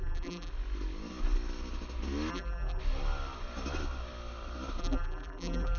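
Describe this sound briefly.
Dirt bike engine revving up and falling back over and over as it is ridden hard along a tight trail. Sharp clattering knocks from the bike over rough ground come through over a heavy low rumble.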